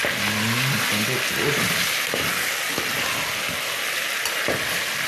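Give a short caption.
Chicken pieces frying in oil in an aluminium pot, a steady sizzle as the meat's own water cooks off and it begins to fry. A metal spoon stirs the pieces, clicking and scraping against the pot now and then.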